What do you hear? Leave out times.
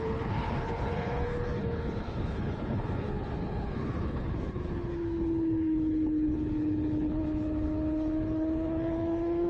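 Sport motorcycle engine running hard at track pace, heard from onboard over a heavy rush of wind.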